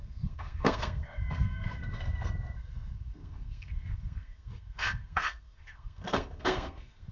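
A rooster crows once, a long call starting about a second in. Around it come sharp knocks of fired bricks being handled, about six of them, the loudest at the start and near the end.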